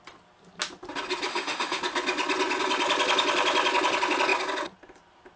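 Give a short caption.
A fine-toothed hand saw cutting plywood in rhythmic back-and-forth strokes.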